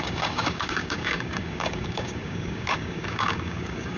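Clear plastic clamshell packaging crackling and clicking as it is pried open by hand and a fidget spinner is taken out: a quick flurry of sharp crackles at first, then a few scattered clicks.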